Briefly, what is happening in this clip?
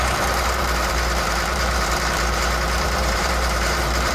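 Caterpillar 3306 six-cylinder diesel of a 1979 Caterpillar 12G motor grader running steadily at idle, with a steady whine above the engine note.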